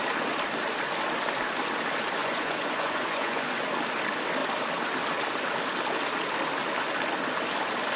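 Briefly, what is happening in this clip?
Shallow river rushing over rocks in a riffle: a steady, even rush of water.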